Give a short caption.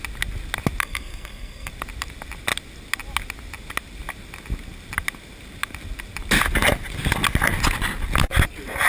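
Handling noise on a GoPro's waterproof housing: scattered sharp clicks.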